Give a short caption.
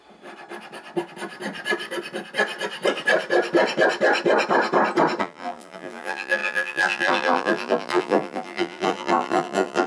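A blunt chisel scraped rapidly back and forth across a wooden block, smoothing torn grain.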